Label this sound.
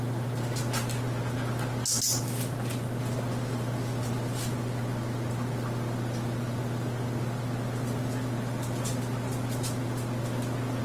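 clicker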